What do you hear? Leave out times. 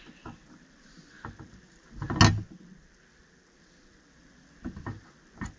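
Scissors and a fishing hook being handled on a granite countertop while cutting teaser material: a few scattered clicks and knocks.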